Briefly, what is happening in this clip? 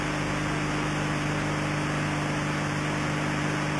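Steady electrical mains hum with constant hiss, the background noise of an old videotape recording; it does not change at all.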